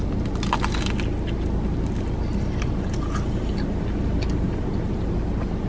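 A bite into a bacon sandwich on sourdough bread: a few crisp crunches about a second in, then quiet chewing, over a steady low hum.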